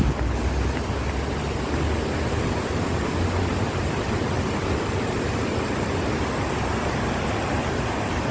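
Large tiered fountain with many arcing jets splashing into its basin: a steady rushing of falling water.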